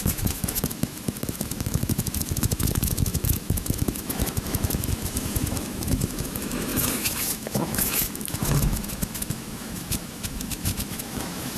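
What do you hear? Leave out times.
Hands rubbing and fidgeting, palms and fingers working against each other, making a continuous run of soft crackles, rustles and small clicks.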